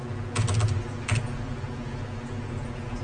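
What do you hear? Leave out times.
Computer keyboard typing in bursts.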